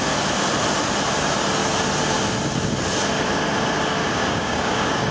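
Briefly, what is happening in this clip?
Diesel engine of a Class 43 HST power car running steadily: a constant drone with several held tones.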